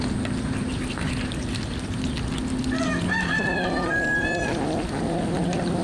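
A rooster crows once, a drawn-out call about halfway through, over cats chewing and tearing raw tuna with small wet clicks. A low steady hum runs underneath.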